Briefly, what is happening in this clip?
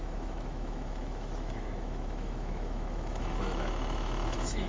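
Steady low rumble of a car's engine and tyres on the road, heard from inside the cabin while driving at about 52 km/h.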